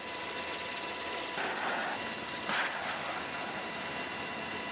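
AH-64 Apache attack helicopter in flight: steady rotor and twin turboshaft engine noise with a thin high whine. The noise swells briefly twice around the middle.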